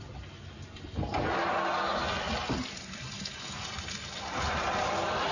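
Skipjack tuna fillet sizzling in a cast-iron skillet under a gas broiler flame; the hiss comes in sharply a little under one and a half seconds in and stays steady after.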